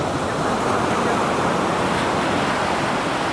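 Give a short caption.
Sea surf washing up a sandy beach.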